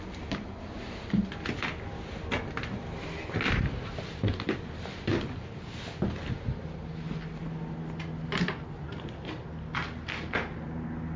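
Footsteps on an old wooden staircase and floorboards: irregular knocks, thuds and creaks of wood underfoot, the loudest about halfway through.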